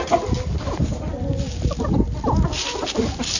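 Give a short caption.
Domestic hens clucking while they peck at scattered hay.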